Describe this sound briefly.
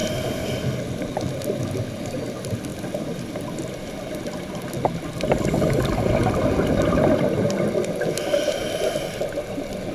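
Scuba diver's regulator breathing underwater, heard through a camera housing: a short hiss of inhaled air.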